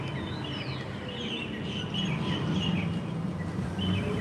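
Birds chirping, many short high calls overlapping, over a steady low hum. The chirping pauses briefly about three seconds in and then starts again.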